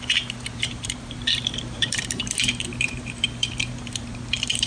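Small die-cast metal toy cars clicking and tapping lightly against each other and the fingers as they are handled, an irregular scatter of soft clicks. A faint steady low hum runs underneath.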